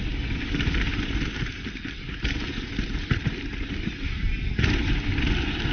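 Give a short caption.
Mountain bike tyres rolling fast over hardpacked dirt and wind rushing over a GoPro HERO7 Black's built-in microphone, a continuous rumbling rush.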